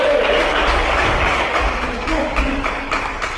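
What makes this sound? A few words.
shout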